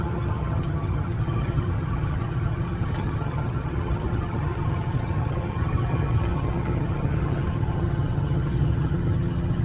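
An engine running steadily, with a low hum that comes up and grows louder over the last few seconds.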